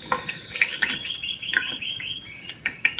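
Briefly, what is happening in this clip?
Thin plastic bag crinkling and squeaking faintly as its neck is twisted tight over the water inside.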